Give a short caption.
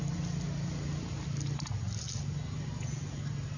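A steady low mechanical hum, like an engine running, with a few brief high-pitched chirps over it.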